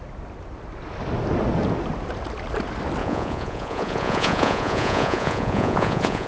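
Water splashing as a snorkeler in fins lies down in shallow sea and swims off kicking. The splashing grows from about half a second in and is loudest near the end, with wind on the microphone.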